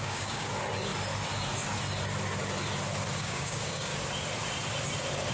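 Outdoor ambience: a steady low hum under an even hiss, with faint short high chirps about every second and a half.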